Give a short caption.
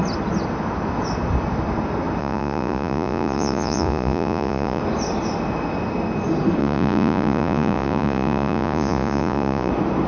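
Steady distant jet-engine rumble with a faint steady whine from a taxiing Boeing 747-400 freighter at idle thrust.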